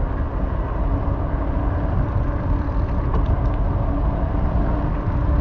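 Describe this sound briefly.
Steady wind rumble on a moving action camera's microphone, with a faint, even hum underneath.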